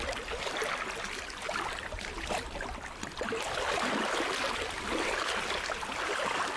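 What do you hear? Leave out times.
Steady sound of running water, like a small stream, with many small irregular splashes and bubbles.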